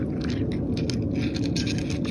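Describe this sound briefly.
A cat eating from a dish: irregular wet chewing with small crunches and clicks, over a steady low hum.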